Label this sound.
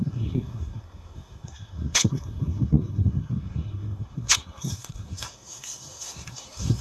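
toy golf club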